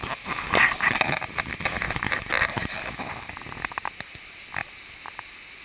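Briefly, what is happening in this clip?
Steady rush of a waterfall and rocky stream.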